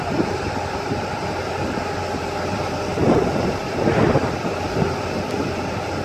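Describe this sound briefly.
Truck-mounted mobile crane's diesel engine running steadily under load as it hoists an excavator.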